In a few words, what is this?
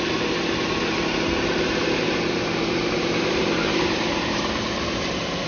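car engine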